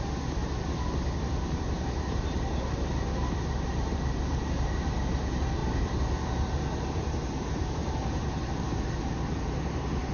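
GEU-20 diesel-electric locomotive's engine running steadily, a deep even drone, as the train pulls out of the platform.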